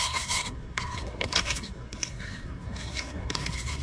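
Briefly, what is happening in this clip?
Rapid, continuous scraping and rubbing of a tool against old paint on antique mortise lock hardware as the paint layers are stripped off, with a couple of short pauses.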